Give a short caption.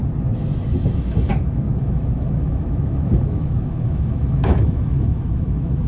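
Steady low rumble of a Series 381 limited express train running, heard from inside the car as it rolls into a station, with a few sharp clicks from the track.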